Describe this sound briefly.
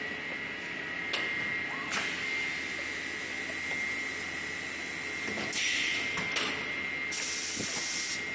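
Plastic thermoforming machine running through its forming cycle: a steady mechanical hum with a thin high whine.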